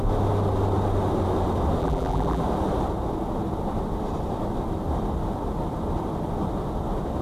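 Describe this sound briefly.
Car road noise from inside a moving car: a steady rumble of tyres and engine.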